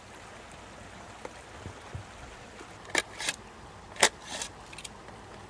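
Sharp metal clicks and clinks from the steel panels, hinges and rods of a folding Firebox stove being handled and unfolded. There are a few faint ticks first, then a quick cluster of clicks, the loudest about four seconds in, over a steady low hiss.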